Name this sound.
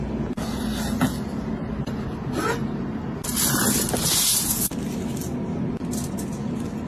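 charcoal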